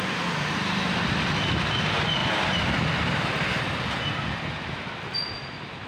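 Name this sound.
traffic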